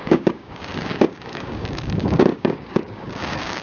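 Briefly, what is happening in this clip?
Fireworks display.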